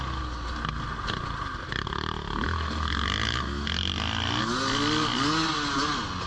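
Off-road dirt bike engine revving up and down over and over as the throttle is worked along a trail, with several rises and falls in pitch.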